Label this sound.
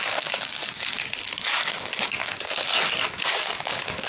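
foil wrapper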